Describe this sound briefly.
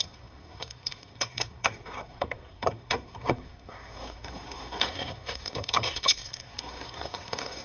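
Irregular metallic clinks and knocks as the outdoor gas meter's shutoff valve is worked to turn the gas back on.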